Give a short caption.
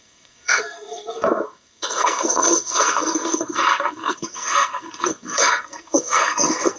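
Kosher salt poured from a measuring cup over sliced cucumbers in a stainless steel bowl, heard as three short bursts.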